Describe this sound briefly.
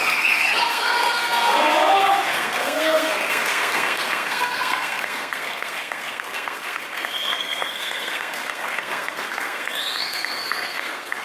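A small group clapping steadily.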